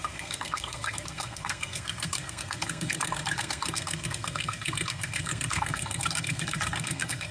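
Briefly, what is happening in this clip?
Raw eggs beaten fast with a fork in a glass bowl: rapid clicking of the tines against the glass mixed with wet sloshing of the egg.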